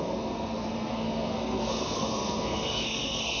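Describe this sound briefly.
A PKP Intercity ED250 Pendolino electric train running into a station and slowing.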